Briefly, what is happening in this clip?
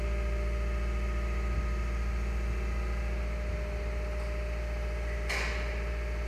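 Liebherr A 309 Litronic wheeled excavator's diesel engine running steadily with a steady hydraulic whine as the boom and bucket are worked.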